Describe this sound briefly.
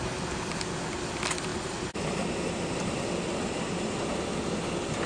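Steady cabin noise of an Airbus A380 taxiing after landing: engines at idle and the air conditioning running evenly, heard from inside the cabin.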